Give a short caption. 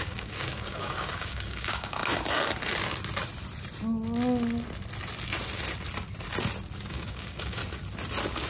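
Thin clear plastic packaging crinkling and rustling as it is peeled and pulled off the pieces of a DIY wall-clock kit, in irregular bursts throughout.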